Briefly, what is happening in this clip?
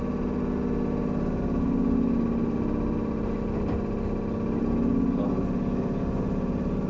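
Running sound of a Tobu 10000 series electric train, heard inside the car near its HB-2000 air compressor.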